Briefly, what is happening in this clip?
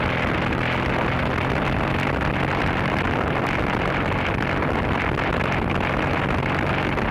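Triumph Bonneville's parallel-twin engine pulling along the road, heard from a bike-mounted camera under heavy wind noise.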